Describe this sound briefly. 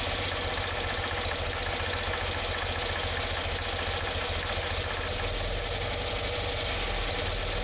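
BMW R90/6 air-cooled flat-twin engine running steadily at idle on Keihin CR Special carburettors while the carburettor mixture is being set.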